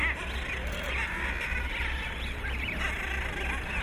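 Seabird colony ambience: many birds calling at once in a steady, faint, overlapping chatter, with a low rumble underneath.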